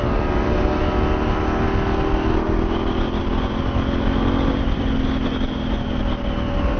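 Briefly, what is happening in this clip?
Motorcycle engine running under load on the move, heard from the bike itself.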